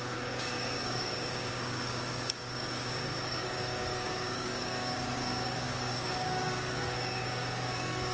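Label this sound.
motorcycle engine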